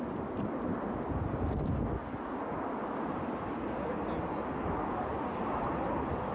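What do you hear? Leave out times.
Navy F/A-18-family twin-engine jet making a low touch-and-go pass with its gear down.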